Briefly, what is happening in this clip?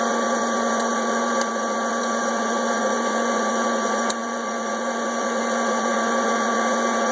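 Hot-air popcorn popper running steadily, its fan and heater blowing coffee beans around the roasting chamber with a constant whirr and hum. The roast is past first crack.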